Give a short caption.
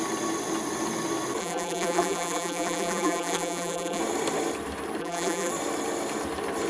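Drill press running with its bit cutting into a metal flange plate: a steady motor whine under the grinding of the cut.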